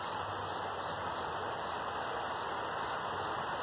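Steady high-pitched chorus of night crickets over a faint even hiss.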